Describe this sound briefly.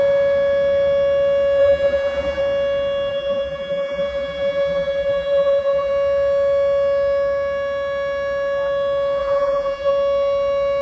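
Outdoor tornado warning siren giving its steady alert wail on one unchanging pitch.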